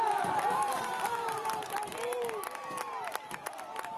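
Several voices shouting and cheering at once, with scattered claps, in reaction to a base hit that scores a run. The shouting is loudest about the first second and then settles.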